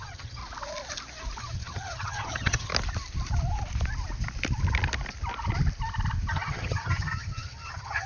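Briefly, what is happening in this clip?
A flock of wild turkeys feeding and calling continuously, many short overlapping calls.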